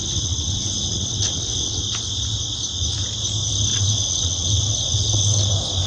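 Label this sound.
insects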